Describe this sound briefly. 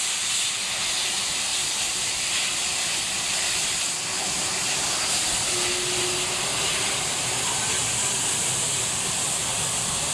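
Boeing 757-200's twin jet engines with a high hiss and whine at low power.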